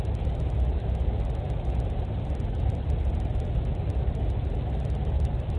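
Steady low rumbling noise of a thunderstorm heard indoors through a pet camera's small microphone, with no distinct events.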